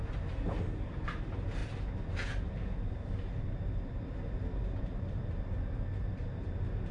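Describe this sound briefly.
Vintage electric train running slowly along an underground platform, heard from inside the driver's cab: a steady low rumble of motors and wheels on the rails, with a few short sharp clicks scattered through it.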